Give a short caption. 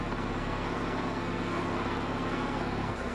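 A boat's inboard engine runs steadily, heard from close by in the hull.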